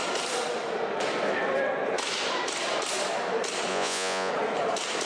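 A gas blowback airsoft pistol firing about ten sharp shots, unevenly spaced, in pairs and singles, as the shooter engages targets.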